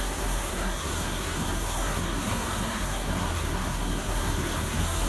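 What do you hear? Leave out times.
Vohl VL-350 loader-mounted snow blower, driven by its 350 hp John Deere diesel engine, running steadily while throwing snow, together with the diesel engine of the Cat 950E wheel loader carrying it. A continuous deep engine drone with a rushing hiss of snow over it.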